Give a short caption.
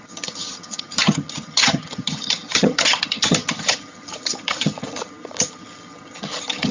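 Foil butter wrapper being peeled open and folded back from a block of butter.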